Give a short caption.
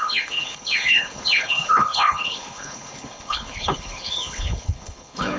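Birds chirping and calling in many quick, short chirps over a faint steady high tone.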